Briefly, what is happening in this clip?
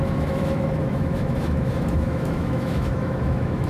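MAN NG 262 articulated bus under way.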